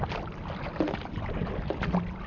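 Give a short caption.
Water splashing and washing along a kayak's hull as it is paddled, with many small irregular drips and splashes close by.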